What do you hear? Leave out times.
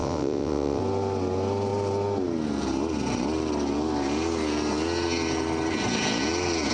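Yamaha snowmobile engine idling.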